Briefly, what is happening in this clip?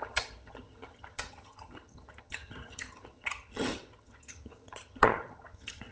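Close-miked chewing of rice, boiled beef and mustard leaf eaten by hand: wet mouth sounds and many short clicks, with some crunch.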